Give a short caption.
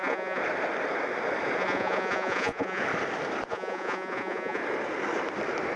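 Whitewater rapids of a mountain river at high water, heard from a kayak's deck: a loud, steady rush of churning water splashing over the boat, broken by a few brief knocks.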